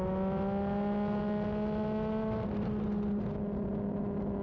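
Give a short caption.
Sport motorcycle engine ridden hard at track speed, heard from close behind the rider.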